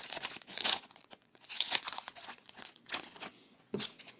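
Foil wrappers of Topps Chrome baseball card packs crinkling and tearing open, in three or four bursts of crackling. A single sharp knock comes about four seconds in.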